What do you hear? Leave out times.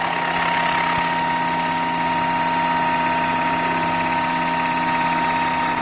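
Radio-controlled Bell UH-1 scale model helicopter running with a steady high whine.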